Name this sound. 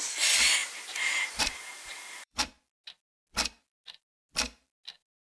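clock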